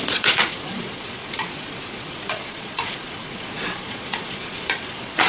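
Sharp separate clicks, about eight at uneven intervals, as channels of a glass touch-switch panel are switched from a handheld IR remote.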